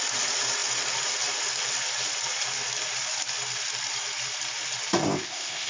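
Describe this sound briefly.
Canned meat sizzling in hot oil in a nonstick frying pan, loud as it goes in and slowly dying down. A spatula breaks it up and scrapes the pan with scattered knocks.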